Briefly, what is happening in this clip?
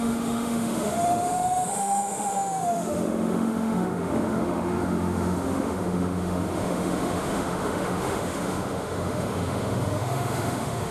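Airbus A320 jet engines at takeoff power, a steady roar through the takeoff roll.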